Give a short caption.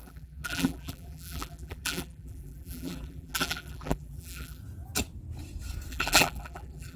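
Irregular clinks, knocks and scrapes of objects being handled, a dozen or so sharp strikes at uneven intervals.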